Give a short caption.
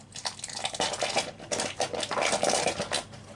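A Poké Ball tin being handled and unwrapped off camera.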